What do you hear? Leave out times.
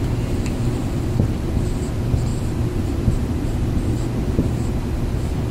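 Dry-erase marker writing on a whiteboard.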